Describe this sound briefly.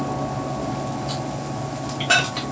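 Electric smokeless grill running with a steady fan hum as seafood cooks on its grate, with three sharp clicks of chopsticks against the tableware.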